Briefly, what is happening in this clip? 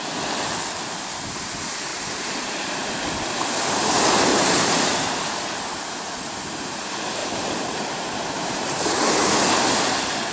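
Sea waves washing in and breaking against shoreline boulders.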